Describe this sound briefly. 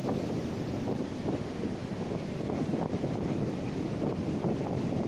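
Sea surf breaking and washing up the beach in a steady roar, with wind buffeting the microphone.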